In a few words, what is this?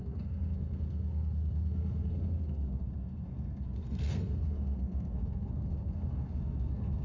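car engine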